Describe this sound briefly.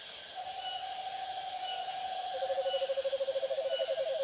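Owl calls.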